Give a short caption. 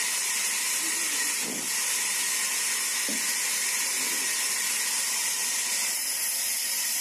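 Sawmill band saw running, a steady, loud hiss that does not change.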